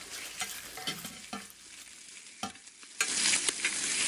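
Bacon frying in a skillet: a few light clicks and pops at first, then about three seconds in a sudden, loud, steady sizzle as a strip is turned over in the fat.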